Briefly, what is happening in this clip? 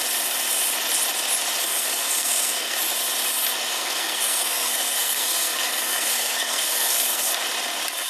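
100-grit sandpaper rubbing against a small wooden knob turning on a wood lathe: a steady rasping hiss over the running lathe.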